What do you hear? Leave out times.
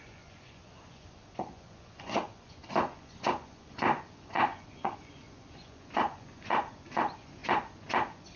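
Knife chopping raw pumpkin on a wooden cutting board.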